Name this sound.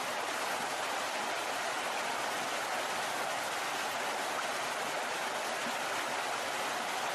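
water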